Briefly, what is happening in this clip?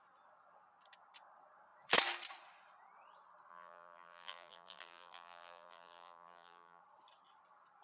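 A single shot from a Sig Sauer MPX ASP CO2 air rifle running on a 12-gram CO2 adapter.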